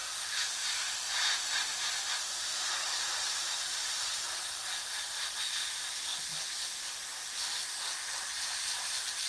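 Airbrush spraying paint: a steady hiss of air and paint, which cuts off for about half a second near the end and then starts again.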